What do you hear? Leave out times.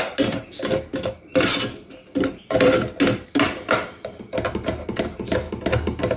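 Metal spoon scraping and clinking against a metal saucepan, stirring and pressing lumps of sugar as it melts into caramel.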